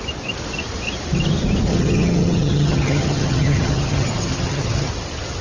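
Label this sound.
outdoor ambience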